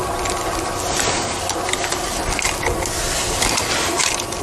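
Handling noise from unhooking a snakehead: a few scattered small clicks and taps, the loudest near the end, as hands and pliers work at the fish's mouth to free a frog lure.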